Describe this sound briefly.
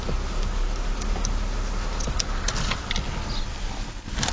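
Keys clinking and jingling in a run of light, uneven clicks over a steady low hum in a car cabin.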